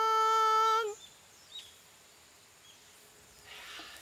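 A man's voice holding one long, high sung note, steady in pitch, that breaks off with a slight drop about a second in; after that it is quiet apart from faint small chirps.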